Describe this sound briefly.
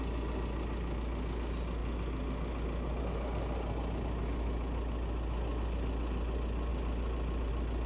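VW T5 Transporter's engine idling steadily, heard from inside the cab.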